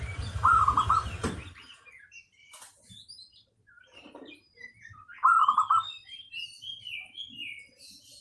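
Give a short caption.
Caged zebra dove (perkutut) cooing.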